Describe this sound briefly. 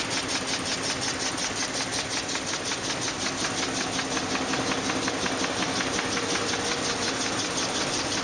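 Envelope folding and gluing machine running at production speed: a steady mechanical clatter with a fast, even beat.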